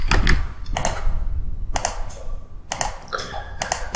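Computer mouse clicking irregularly, sharp clicks, some in quick pairs and a run of several near the end, as vertices are picked and welded in 3D modelling software.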